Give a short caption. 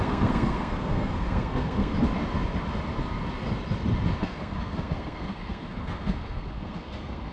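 A train running on the tracks close by.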